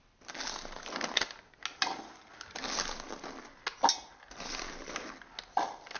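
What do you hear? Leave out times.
Parchment baking paper crinkling and dried red beans rattling as the bean-filled liner used for pie weights is lifted out of a blind-baked tart shell.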